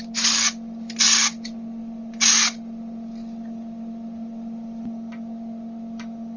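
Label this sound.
spray paint can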